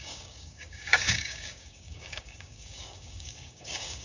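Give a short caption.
Footsteps and rustling through grass and leaf litter as a wire kennel panel is carried off.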